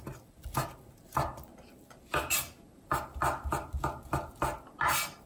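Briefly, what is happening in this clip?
Chef's knife slicing soaked dried shiitake mushrooms on an end-grain wooden cutting board, the blade knocking on the board with each cut.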